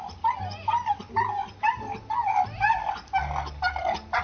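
Dog whining and yipping in quick, high, wavering cries, about three a second: the distressed whine of a dog pacing the pool's edge while its owner is in the water.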